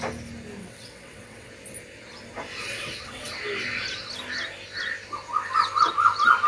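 Small birds chirping with short high repeated notes. Over the last two seconds comes a fast, loud run of quick repeated notes.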